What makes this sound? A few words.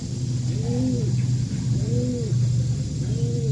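pigeon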